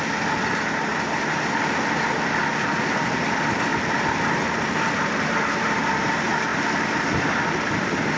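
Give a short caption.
Tümosan 5275 tractor's diesel engine running steadily under load, driving a Türkay drum mower cutting standing triticale. A loud, continuous mechanical din with a steady high whine from the spinning drums.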